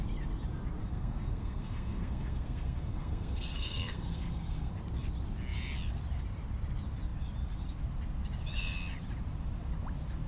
kiyosumi gardens, tokyo - the sound of a fish mouths, elongating out of the cloudy pond
Tokyo, Japan, 10 November 2013